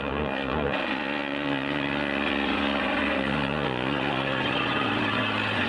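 Tractor diesel engine opening up to full throttle about a second in and held there, working hard under heavy pulling load. Its pitch sags a little as it lugs.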